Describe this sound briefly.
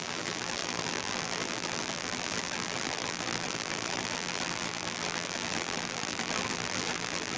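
Diesel engine of a Komatsu hydraulic excavator running steadily.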